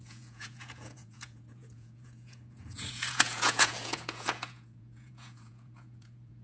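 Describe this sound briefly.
A printed sheet of paper being ripped along a ruler edge, in several short bursts of tearing with pauses between.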